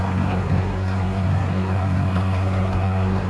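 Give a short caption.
Lakewood P-23 20-inch box fan starting up.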